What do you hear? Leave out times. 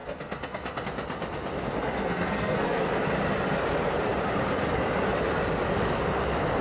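NJ Transit push-pull commuter train of MultiLevel double-deck coaches passing close by on the main line.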